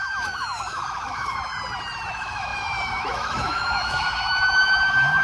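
Several police car sirens sounding at once, slow wails and fast warbling yelps overlapping, growing louder toward the end.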